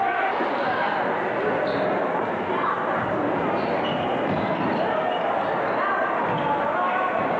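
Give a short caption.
Basketball ball bouncing on a gym's wooden floor amid steady crowd chatter and shouting voices, echoing in the large gymnasium.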